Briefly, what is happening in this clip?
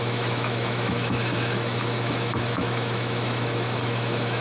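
Felting needle stabbing blue wool against a bristle-brush felting mat: a scattering of soft, irregular clicks.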